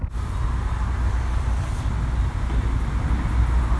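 Forge-shop machinery running steadily, a deep hum under a broad hiss, cutting in abruptly just after the start, with a few faint high ticks near the end.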